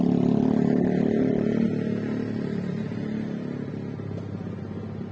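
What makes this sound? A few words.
vehicle engine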